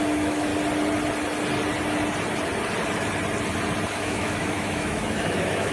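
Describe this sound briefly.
Multi-wire paper taping machine for flat copper transformer wire running steadily.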